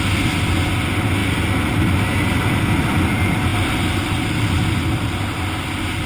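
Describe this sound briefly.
Steady wind rushing over a helmet camera's microphone while flying under an open parachute canopy, with a couple of brief louder gusts.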